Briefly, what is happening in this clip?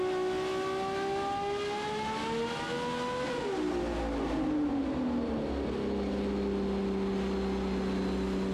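Homemade 6-litre, roughly 1000 hp V12 with twelve open exhaust pipes, run hard on a dyno. It is loud throughout. A first rev rises.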